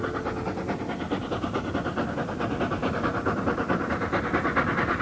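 Steam locomotive working hard, its exhaust beating in rapid, even chuffs that grow louder as it approaches.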